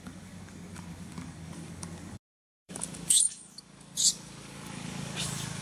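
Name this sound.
monkey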